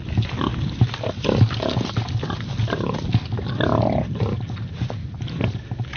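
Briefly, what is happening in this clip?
Several Iberian pigs grunting as they root in the soil, a string of short, irregular grunts.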